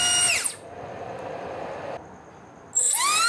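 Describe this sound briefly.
BrotherHobby T1 1407-4100KV brushless quadcopter motor spinning a small propeller on a thrust stand.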